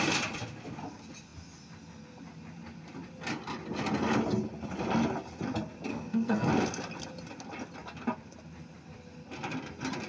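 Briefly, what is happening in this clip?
Volvo hydraulic excavator working in repeated dig-and-dump cycles.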